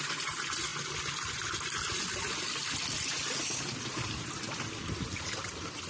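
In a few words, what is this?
running water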